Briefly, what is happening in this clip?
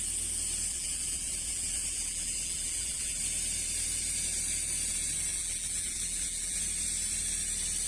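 Paint-spraying equipment running: a steady high hiss over a constant mechanical hum, with a few faint clicks.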